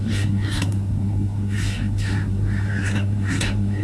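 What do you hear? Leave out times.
Black marker scratching across paper in a dozen or so short strokes as scalloped cloud bumps are drawn, over a steady low electrical hum.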